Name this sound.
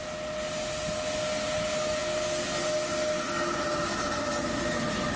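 freight train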